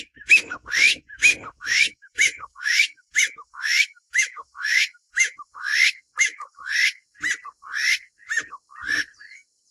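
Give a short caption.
Taiwan bamboo partridge calling.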